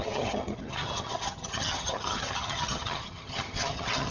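Small cardboard box being opened and handled: irregular rubbing and scraping with light clicks, the sharpest about two seconds in and another near the end.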